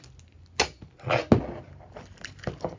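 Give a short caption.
Hands squishing, squeezing and stretching glossy slime, making irregular sticky clicks and crackles that bunch up into louder runs.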